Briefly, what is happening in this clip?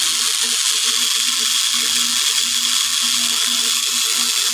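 Automatic agarbatti (incense stick) making machine running steadily on its VFD-driven motor: a steady motor hum under a loud mechanical hiss and rattle.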